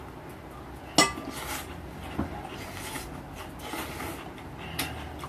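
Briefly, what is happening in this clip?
Metal chopsticks and spoons clinking lightly against bowls and a rice pot while eating: scattered short clicks.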